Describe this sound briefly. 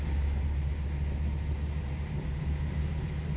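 Interior of a Scania N230UB single-deck bus under way: the five-cylinder diesel engine runs with a loud, steady low rumble, mixed with road and body noise in the saloon.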